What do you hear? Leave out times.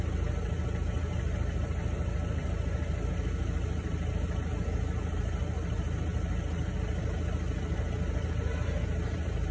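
Forklift engine running steadily, heard from inside the operator's cab: a constant low hum with no change in pace.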